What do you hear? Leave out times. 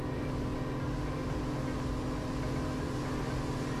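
Large outboard motor running steadily at cruising speed, under a rush of wind and churning water from the boat's wake.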